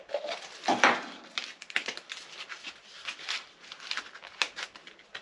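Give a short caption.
Crinkling and rustling of a small white bag being unwrapped by hand, with irregular handling clicks.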